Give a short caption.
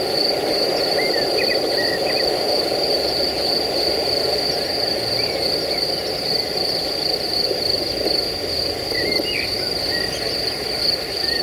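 Crickets trilling in a steady, high, finely pulsing chorus, with short bird chirps now and then over a faint low background hum.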